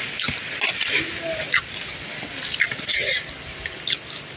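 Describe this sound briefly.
Eating rice by hand: fingers squishing and mixing rice with cooked bottle gourd greens on a plate, and chewing, heard as scattered soft clicks and smacks.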